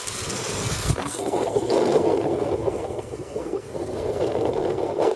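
Rushing noise of a fast zipline ride: wind across the microphone and the trolley's rollers running along the twin steel cables. The noise flutters steadily and drops away briefly near the end.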